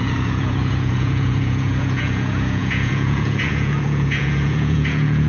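Steady low engine drone, with a motorcycle passing close: its engine note climbs from about three and a half seconds in and drops away near the end.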